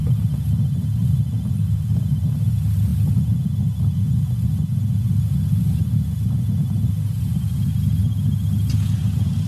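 A light aircraft's piston engine and propeller running with a steady low rumble, without revving.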